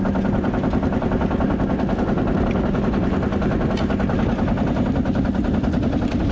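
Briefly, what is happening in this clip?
1958 Lanz Bulldog D2416's 2.6-litre single-cylinder two-stroke diesel engine running steadily with its rapid, even pop-pop-pop beat while pulling a two-furrow mounted plough through the soil.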